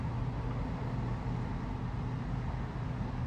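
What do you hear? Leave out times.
Heavy diesel engine of earthmoving machinery running steadily.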